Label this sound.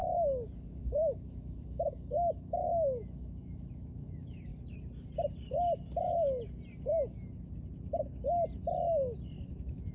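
spotted dove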